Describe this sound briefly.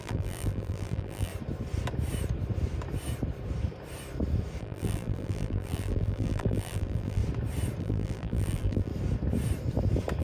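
Hand pump worked in quick, even strokes, rasping air into an inflatable tabletop being pumped up to 10 psi.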